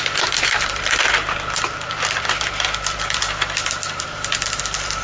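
Clear plastic cover film on a sticky diamond painting canvas crackling as it is lifted off the glue and smoothed back down. A quick run of small clicks and crinkles thins out after about a second and a half.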